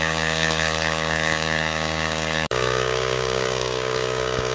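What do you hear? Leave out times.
187 cc motorcycle engine running steadily, driving a 3-inch water pump, with its water jet gushing out.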